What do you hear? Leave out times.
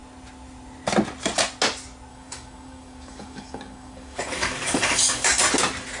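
Small parts and tools handled on a workbench: scattered clicks, taps and light rattles in several clusters, over a faint steady hum.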